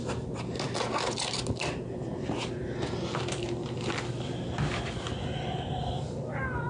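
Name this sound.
cat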